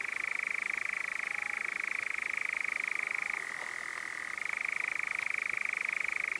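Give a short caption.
European nightjar churring.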